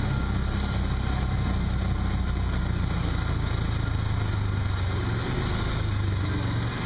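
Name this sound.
vehicle engine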